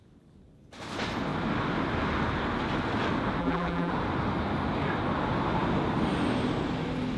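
City street ambience: a steady rush of road traffic noise that starts abruptly about half a second in.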